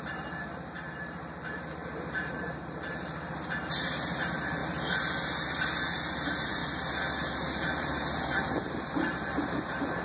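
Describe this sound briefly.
GE ES44AC diesel-electric locomotive in Pennsylvania Railroad heritage paint running its engine as it pulls slowly forward.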